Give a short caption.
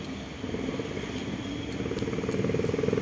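Steady outdoor traffic noise.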